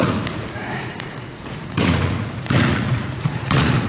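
A basketball bouncing on a hardwood gym floor, four irregular thuds that echo around the hall.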